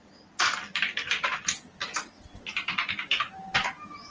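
Computer keyboard being typed on, quick runs of key clicks with short pauses between them.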